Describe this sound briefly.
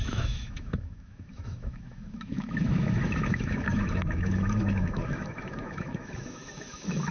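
A scuba diver breathing through a regulator underwater.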